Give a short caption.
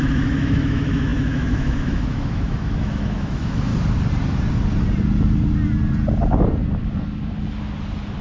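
A four-wheel drive driving past on beach sand.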